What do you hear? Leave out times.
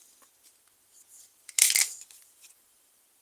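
A plastic-handled modelling tool set down on a hard board.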